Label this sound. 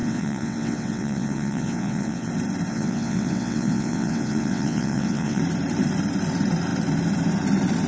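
reaper engine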